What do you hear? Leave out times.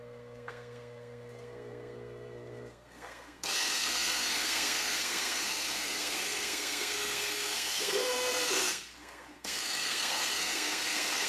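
Automated gravimetric powder filler at work.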